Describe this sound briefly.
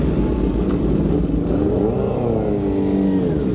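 Several sport motorcycle engines running at low speed as a group rides off.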